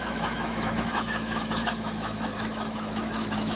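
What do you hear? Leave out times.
Diesel engine of heavy earthmoving machinery running steadily, with a constant low engine note and mechanical clatter.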